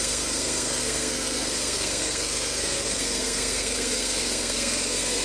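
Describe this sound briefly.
Portable bandsaw sawmill's engine running steadily.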